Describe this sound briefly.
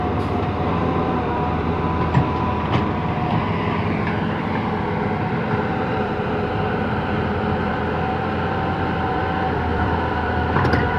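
Tracked hydraulic excavator digging soil: its diesel engine runs steadily under a hydraulic whine that shifts in pitch as the boom and bucket move.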